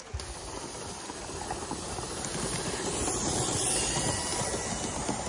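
Steam hissing from a gauge 1 live steam model locomotive. It starts suddenly about half a second in, is loudest around the middle, then eases slightly.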